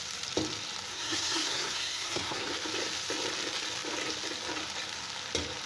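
Potato chunks and sliced onions sizzling in hot oil in a metal pot, the sizzle growing louder about a second in, while a metal spoon stirs them. The spoon knocks sharply against the pot about half a second in and twice near the end.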